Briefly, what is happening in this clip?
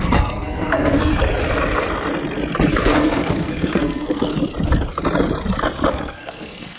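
E-mountain bike on a rough forest trail: tyres rolling over the ground and the bike rattling in a dense, noisy rumble.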